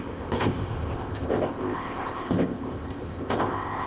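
Diesel local train running at speed, heard from inside the carriage: steady rumble of wheels on rail with a sharp clack from the wheels crossing rail joints about once a second.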